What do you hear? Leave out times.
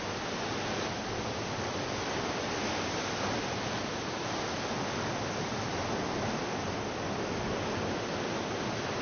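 Ocean surf breaking and washing among rocks on the shore: a loud, steady rush of water with no letup.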